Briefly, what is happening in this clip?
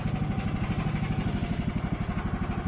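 Woodland Mills HM130 portable band sawmill running steadily under its Kohler engine while the blade cuts through a red pine log.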